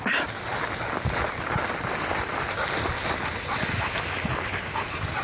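A spaniel gives one short, sharp bark about a third of a second in, then its running through tall crop makes a quieter, continuous rustling.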